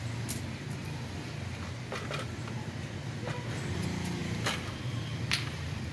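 A vehicle engine running with a steady low rumble. About half a dozen sharp clicks and taps come from hands working on an electric radiator fan and its plastic shroud.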